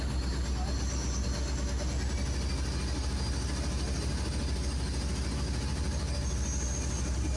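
Motorboat engine running steadily under way, a low drone with a fast even throb, mixed with the rush of water and wind.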